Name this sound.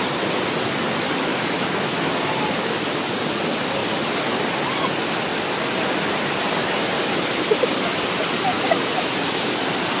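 waterfall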